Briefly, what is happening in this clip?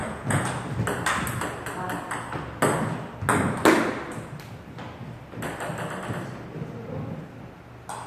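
Table tennis rally: the celluloid-type ball clicking off the rubber-faced paddles and bouncing on the table in a quick, regular rhythm.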